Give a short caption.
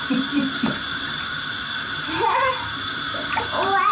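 A bathtub spout running steadily, a thin stream pouring into bath water.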